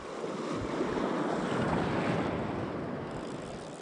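A small sea wave washing in over the shallow beach, swelling for about two seconds and then fading away, with some wind on the microphone.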